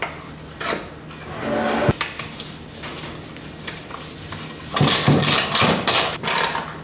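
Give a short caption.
Hand tools on a lawn mower's belt pulley: scattered metal clinks, taps and scrapes as a wrench is worked on a bolt beside the pulley.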